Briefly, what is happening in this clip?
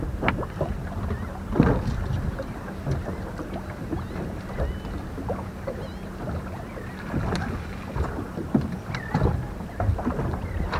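Small fishing boat at rest on the water: irregular light knocks and splashes against the hull over a steady low hum.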